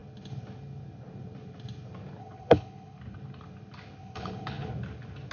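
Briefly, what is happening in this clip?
Typing on a computer keyboard.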